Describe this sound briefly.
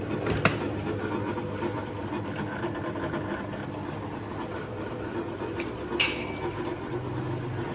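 Homemade 12 V to 220 V inverter's transformer humming and buzzing steadily under load.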